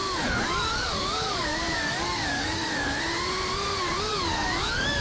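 Brushless motors and propellers of a GEPRC Cinelog 35 FPV cinewhoop drone whining in flight, their pitch rising and falling constantly with the throttle, with a sharp dip about half a second in. The sound is loud and close, picked up by the camera mounted on the drone.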